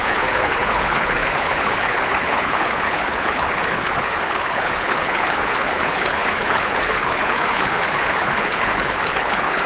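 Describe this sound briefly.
Large audience applauding steadily in a concert hall.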